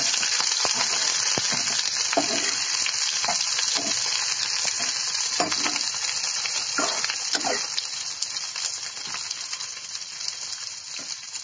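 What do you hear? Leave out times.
Roughly cut onions sizzling in hot oil in a nonstick frying pan, stirred now and then with a metal spatula that scrapes across the pan.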